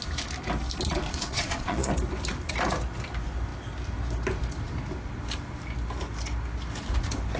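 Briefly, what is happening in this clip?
Plastic wiring-harness connectors being handled and plugged in: scattered clicks and knocks with some rustling of the wiring loom.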